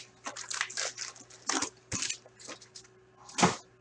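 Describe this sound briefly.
Sealed Upper Deck Ice hockey card box being opened by hand: its wrap cut and torn off, the cardboard lid lifted and the foil packs crinkling as they are pulled out. A run of short clicks and scrapes.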